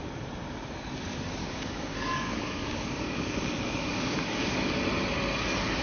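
Outdoor ambience: a steady high-pitched insect drone that stops near the end, under a low distant engine rumble that slowly grows louder. A couple of sharp clicks just before the end.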